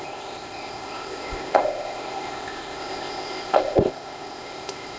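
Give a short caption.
HP LaserJet Pro M225dw laser printer: a short control-panel beep.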